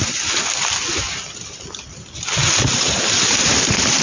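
Dry reed stalks rustling and crackling as a person pushes and steps through a reed bed, with a short lull about one and a half seconds in, then more rustling with a few snaps.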